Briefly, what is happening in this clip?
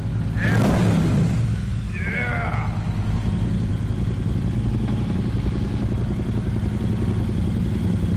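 2018 Triumph Bobber's 1200 cc parallel-twin engine idling through newly fitted Vance & Hines slip-on mufflers.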